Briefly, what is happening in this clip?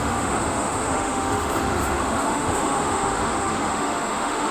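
A Škoda 15T low-floor articulated tram passing close by on curving track.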